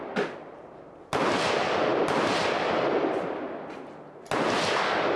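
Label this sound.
pistol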